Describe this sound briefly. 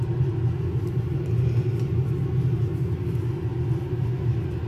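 A steady low rumbling hum.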